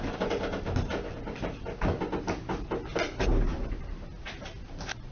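Clunks, knocks and rattles from a NordicTrack 1750 treadmill deck being lifted upright by hand. The loudest is a heavy thump about three and a half seconds in, followed by a sharp click about a second and a half later.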